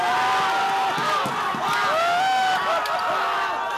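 A small crowd screaming and cheering in excitement, several voices holding long high shouts at once.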